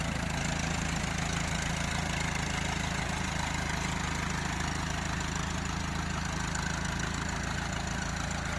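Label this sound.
tractor engine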